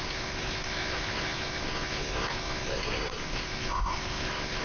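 Outdoor ambience at a waterhole: a steady hiss with a low rumble, and faint scattered short chirping calls that glide up and down in pitch.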